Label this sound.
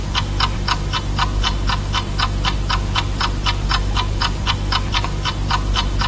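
clock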